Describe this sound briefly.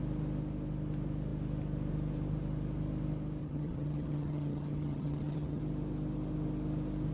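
Ski boat's engine running steadily under load while towing a water skier, with the rush of wind and water.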